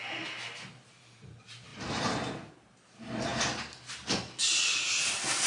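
Short scraping and rustling sounds of things being handled, getting louder near the end as someone moves right beside the microphone.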